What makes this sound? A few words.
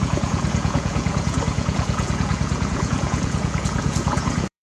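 motor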